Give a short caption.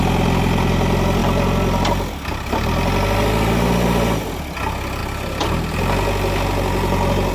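JCB backhoe loader's diesel engine running under working load, its revs rising and falling as the machine digs and pushes through mud and water.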